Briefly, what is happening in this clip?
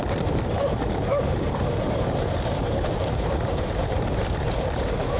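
Steady loud rumble of wind and travel noise on the microphone.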